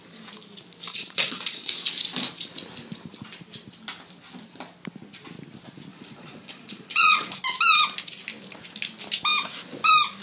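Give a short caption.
A rubber squeaky ball squeaks again and again as a poodle bites down on it, in quick pairs and short runs of sharp squeaks, with rustling between them.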